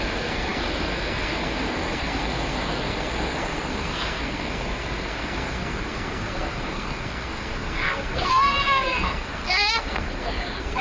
Beitou Library, Taipei City - Soundwalk
walking in the Park, at night, Sony PCM D50 + Soundman OKM II